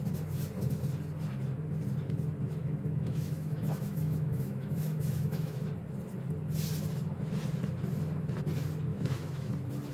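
Hands squeezing and crumbling a heap of powdery gym chalk and corn starch, sped up: soft dry crunching and hissing of the powder, in short repeated bursts, over a steady low hum.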